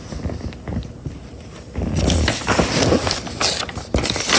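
Phone handling noise: the phone's microphone rubbing and scuffing against clothing. Quiet for about two seconds, then irregular rustling with scattered clicks.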